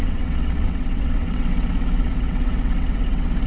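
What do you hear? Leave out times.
Washing machine drum spinning at speed during its spin cycle, heard from inside the drum: a loud, steady low rumble with a constant hum that does not change.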